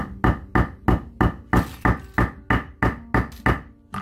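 Nylon-faced jeweller's hammer striking metal wire against a granite slab, about a dozen even taps at roughly three a second. The wire's tip is being flattened and spread into a paddle.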